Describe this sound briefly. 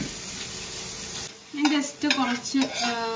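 Vegetables sautéing in butter in a pan, sizzling lightly while a spatula stirs and scrapes against the pan.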